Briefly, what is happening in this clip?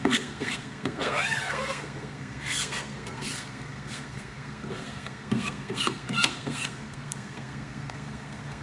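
Plastic squeegee rubbing and scraping over a vinyl stencil laid on a car panel, in short strokes.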